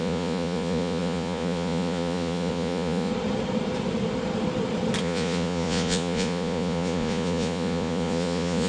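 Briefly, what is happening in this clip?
Steady mechanical hum with a held tone, like a kitchen fan or appliance running.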